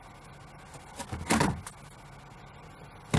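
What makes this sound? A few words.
cardboard box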